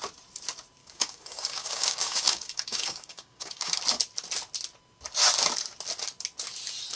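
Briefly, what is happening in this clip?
Foil-wrapped 2022 Bowman Draft baseball card packs crinkling and clacking as they are pulled out of the opened cardboard hobby box and stacked, in a run of short rustling bursts with sharp clicks.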